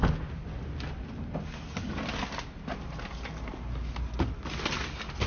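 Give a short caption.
People climbing into a car and settling in.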